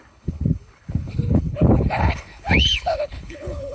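A sled sliding down a packed-snow slope toward the camera, with a rider's high squeal that rises and falls about three seconds in.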